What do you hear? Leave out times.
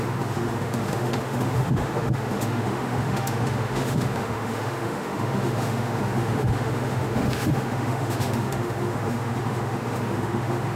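Lassane Espiramatic hand-cranked spiral-binding hole punch being worked: a few sharp metal clunks as the crank is pulled to punch the sheet and the sheet is handled.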